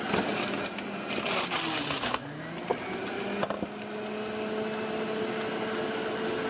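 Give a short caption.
Centrifugal juicer's motor running at high speed. Its pitch sags and recovers several times under load as carrots and kale are pushed into the feed chute, with loud bursts of grinding as they are shredded.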